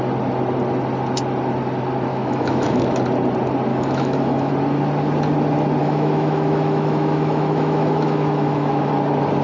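Inside-cabin sound of a 2007 Ford Crown Victoria Police Interceptor at road speed: the steady hum of its 4.6-litre V8 and drivetrain over tyre and road noise, rising a little in pitch about halfway through. A new ignition coil on cylinder 3 is fitted, which the driver thinks has cured the misfire.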